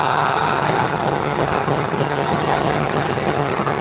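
Audience in a large hall reacting to a joke: a crowd noise of laughter and voices that slowly dies down.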